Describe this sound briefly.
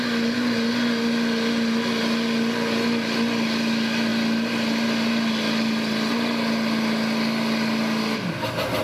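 Chevrolet Silverado's Duramax V8 turbodiesel at full throttle, pulling a weighted sled.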